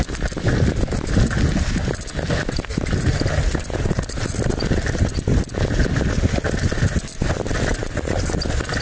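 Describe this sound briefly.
Bicycle rattling and jolting over a rough road, with wind buffeting the microphone as it rides.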